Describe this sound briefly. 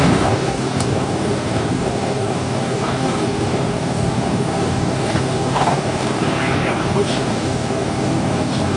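Small tourist train's engine running steadily at idle, heard from aboard the carriage.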